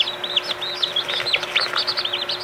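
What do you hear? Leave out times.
Several newly hatched Silkie chicks peeping in a brooder: quick, high, arching peeps, one after another.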